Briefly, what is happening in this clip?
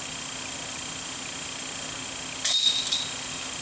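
Disc golf putt striking the hanging chains of a metal basket.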